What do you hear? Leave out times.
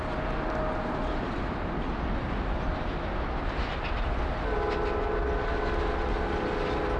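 Jet engines of a twin-engine widebody airliner climbing out after takeoff: a steady, rumbling roar.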